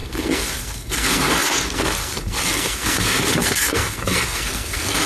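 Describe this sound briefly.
Crunchy pink slime crackling as hands crack and pull apart its hardened crust.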